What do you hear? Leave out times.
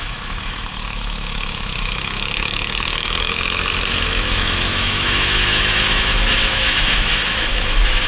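Motorcycle engine running on the move, its pitch rising and falling as the revs change, with a steady rush of wind on the bike-mounted camera's microphone.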